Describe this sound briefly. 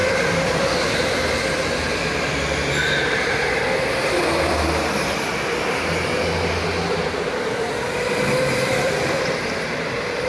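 Indoor electric go-karts racing: a steady motor whine that slowly rises and falls with speed over a constant rolling noise, with several short high tyre squeals.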